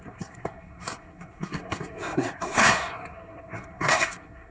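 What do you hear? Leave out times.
A knife scoring a whole raw chicken and the bird being handled on a steel plate: scattered soft taps and clicks, with two louder clanks of the steel plate.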